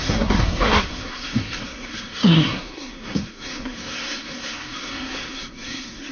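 Scuffing and shuffling of people moving over rock, with a short grunt about two and a half seconds in; quieter after that.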